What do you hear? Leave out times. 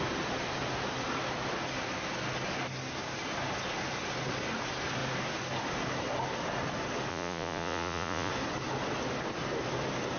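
Steady hum and hiss of running packaging-line machinery and conveyor belts.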